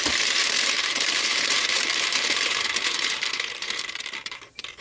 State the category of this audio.
Sound effects > Objects / House appliances